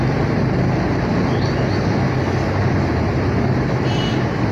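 Steady low rumble of background noise with no clear beginning or end, and a faint high tone briefly near the end.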